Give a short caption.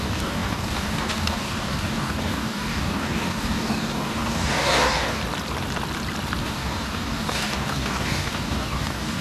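Steady rain falling on the lake and the boat, over a steady low hum from the bow-mounted electric trolling motor.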